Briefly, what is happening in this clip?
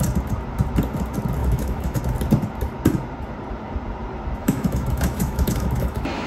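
Typing on a low-profile computer keyboard.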